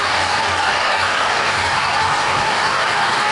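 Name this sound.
motorcycle engine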